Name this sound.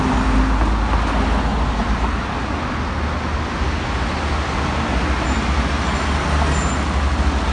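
traffic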